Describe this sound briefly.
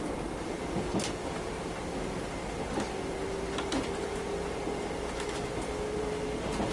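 JR 381 series electric express train running, heard inside the passenger car: a steady rumble with a tone that rises slowly in pitch, and a few sharp knocks from the wheels on the track.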